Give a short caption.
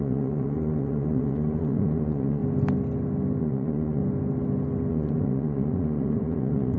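Inside a MAZ-251 coach cruising at steady speed: engine, drivetrain and tyre noise make a steady drone with a constant whine, and there are a few faint light rattles.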